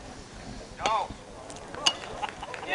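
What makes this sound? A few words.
voices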